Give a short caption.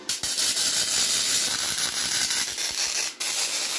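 Forney Easy Weld 140 MP welder's arc sizzling steadily as a bead is laid across the crack in a cast-iron exhaust manifold.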